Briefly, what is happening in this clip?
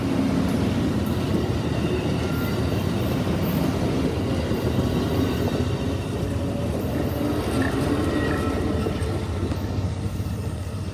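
Amtrak Silver Star passenger cars rolling past close by: a steady rumble of wheels on rail.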